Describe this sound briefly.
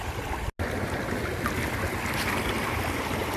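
Shallow stream running over a stony bed.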